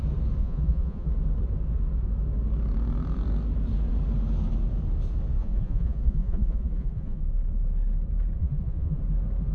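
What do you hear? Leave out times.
Mitsubishi Lancer Box (A172) on the move, heard from inside the cabin: engine and road noise as a steady low rumble, with surrounding traffic mixed in.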